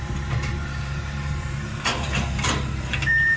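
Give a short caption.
Komatsu PC160LC hydraulic excavator's diesel engine running steadily under load while it digs, with several bursts of clanking and scraping as the bucket bites into rocky soil.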